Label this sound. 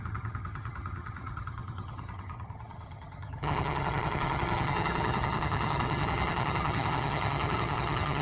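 tractor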